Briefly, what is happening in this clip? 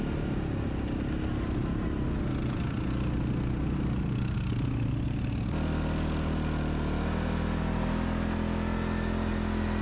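ATV engine running under way, its pitch rising and falling with the throttle.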